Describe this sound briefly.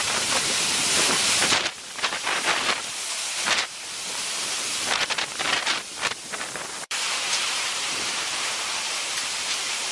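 Typhoon wind and driving rain with storm-surge spray make a dense, steady hiss.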